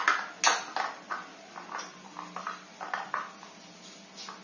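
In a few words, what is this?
spoon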